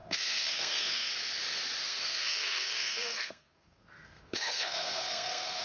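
Compressed air hissing out of a ute's tyre through a hand-held deflator on the valve stem, in two long bursts with a break of about a second between them; the second burst carries a steady whistling tone. The tyre is being let down to 15 psi.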